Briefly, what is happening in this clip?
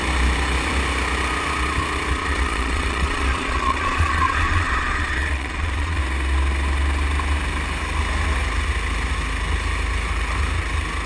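Go-kart engine running under throttle, its pitch rising and falling a few times as the kart goes through the corners, over a heavy low rumble.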